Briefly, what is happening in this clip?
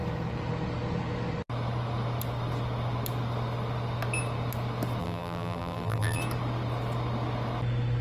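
Countertop electric oven running with a steady hum, with several clicks and two short beeps as its dial and buttons are set.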